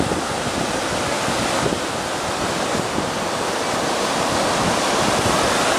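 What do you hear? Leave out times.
Steady rushing of sea surf and moving water over a shallow reef, rising and falling gently, with some wind on the microphone.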